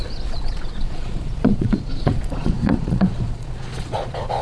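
A run of sharp knocks and clatters against a plastic fishing kayak as a channel catfish is reeled up and lifted aboard, over a steady rumble of wind on the microphone. Near the end a buzzing, pulsing croak starts, the grunt a catfish makes when it is out of the water.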